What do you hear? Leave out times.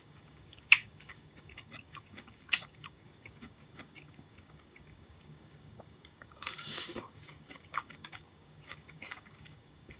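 Close-up eating of fresh pineapple slices: quiet wet chewing and biting with many scattered sharp mouth clicks.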